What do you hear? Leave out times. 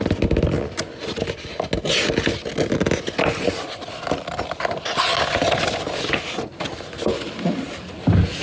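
Pages of a hardcover picture book being turned and handled: paper rustling and crinkling, with a scatter of sharp clicks and light knocks.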